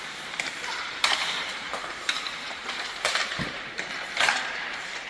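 Ice hockey practice: skate blades scraping the ice under several sharp clacks of sticks on pucks, with a deeper thud about three and a half seconds in.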